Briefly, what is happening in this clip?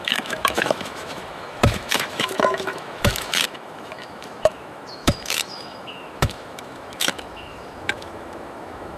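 Axe chopping a fresh green branch on a log.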